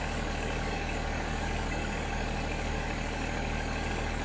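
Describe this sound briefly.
Yanmar SA324 compact tractor's three-cylinder diesel engine starting up and idling.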